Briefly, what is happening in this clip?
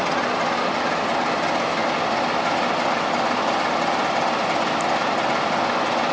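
GM diesel-electric locomotive's engine running steadily as the locomotive rolls slowly along the track, with faint rail noise.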